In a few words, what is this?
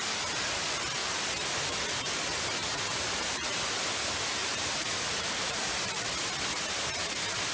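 waterfall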